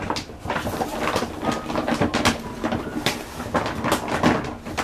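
Gift wrapping paper rustling and crinkling in many short, irregular bursts as a present is unwrapped by hand.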